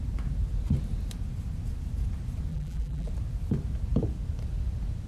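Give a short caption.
Small clicks and knocks of a drone motor, its screws and a hex screwdriver being handled against a carbon-fibre frame while the motor is screwed down, over a steady low hum.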